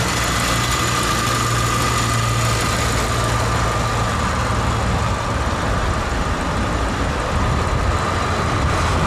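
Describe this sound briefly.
2014 Haima M3's 1.5-litre 16-valve inline-four engine idling steadily with the bonnet open, slowly growing louder.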